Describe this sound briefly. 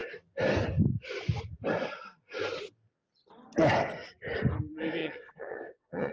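A person panting hard, close to the microphone.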